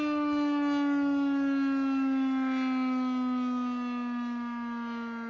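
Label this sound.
air raid siren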